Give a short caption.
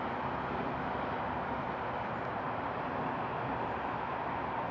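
Small RC model airplane's motor and propeller droning steadily in flight, the pitch wavering slightly.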